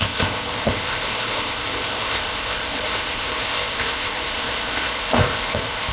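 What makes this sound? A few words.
hands patting dough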